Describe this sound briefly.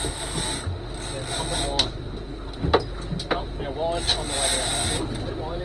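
Boat at sea with its engine running in a steady low rumble, wind and water around it, broken by repeated short bursts of high hiss and a few knocks from the deck.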